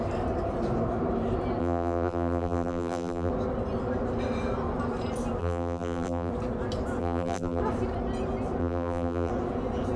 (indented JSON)
{
  "title": "lisbon, doca da santo amaro - restaurants at quai",
  "date": "2010-07-03 14:20:00",
  "description": "tourist restaurants at the marina near river tejo. hum of nearby ponte 25 de abril",
  "latitude": "38.70",
  "longitude": "-9.18",
  "altitude": "13",
  "timezone": "Europe/Lisbon"
}